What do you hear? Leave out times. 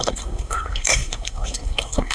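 A person chewing and biting mouthfuls of rice, braised pork and green peppers eaten with chopsticks. The sound is a dense, irregular run of sharp mouth and teeth clicks.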